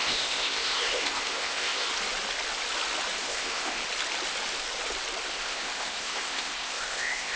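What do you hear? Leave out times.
Forest river flowing with a steady rushing. Short bird chirps come through a few times.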